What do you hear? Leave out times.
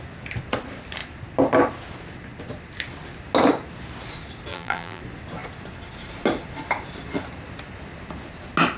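Scattered sharp wooden knocks and clacks as spring clamps are taken off a plywood corner jig and the plywood panels are lifted and set down on a wooden workbench. There are about a dozen separate hits.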